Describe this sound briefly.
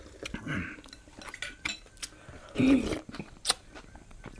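Metal spoons clinking against a ceramic soup bowl and plate in many sharp little taps, with chewing and a few short wordless vocal sounds in between.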